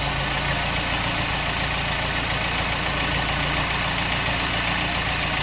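Toyota 2E four-cylinder engine with an Aisan carburetor idling steadily at normal idle speed, its fast idle having come down while the auto choke gradually opens with the engine warm.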